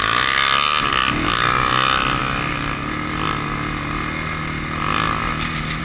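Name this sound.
ATV engine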